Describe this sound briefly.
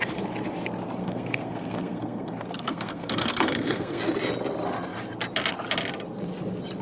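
Handling noise in a small fishing boat: scattered knocks, clicks and scrapes as the camera and gear are moved about, over a steady low hum.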